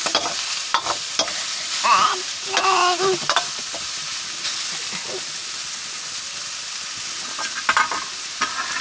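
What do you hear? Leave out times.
Chicken frying and sizzling in a black iron karahi over a wood fire.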